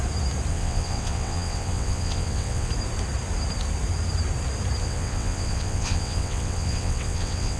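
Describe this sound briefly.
Evening insect chorus: crickets trilling steadily in a high, finely pulsing tone over a low background rumble, with a few faint scattered clicks.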